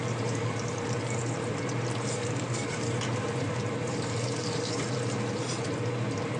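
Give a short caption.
Dried salted sardines (tuyo) frying in hot oil: a steady sizzle, with scattered sharp clicks of metal tongs as the fish are turned and lifted out. A steady low hum runs underneath.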